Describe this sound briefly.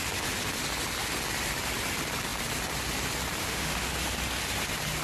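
Steady rain: an even hiss with many sharp, close drop hits scattered through it. A low rumble comes and goes underneath.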